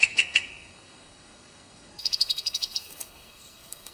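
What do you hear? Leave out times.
Brown-headed cowbirds calling during a courtship display: a few soft chirps.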